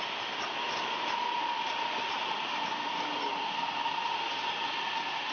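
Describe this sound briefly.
CSR electric multiple-unit passenger train passing close by: a loud, steady rush of wheels on rail with a steady high tone running through it.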